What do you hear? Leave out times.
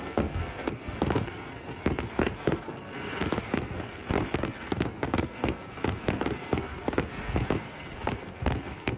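Fireworks display.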